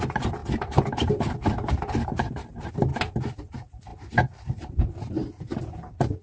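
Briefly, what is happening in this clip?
Hand-tightening a kitchen mixer tap's mounting plate and nut from under the sink: irregular clicks, taps and small rattles of parts being handled.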